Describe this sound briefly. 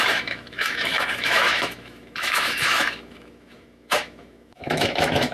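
Grease-soaked paper wrapping rustling and crinkling as it is peeled off a smoked pork butt in an aluminium foil pan, in three bursts with short pauses between.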